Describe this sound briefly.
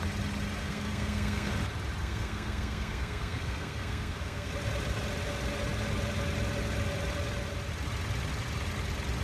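A car running, heard from inside.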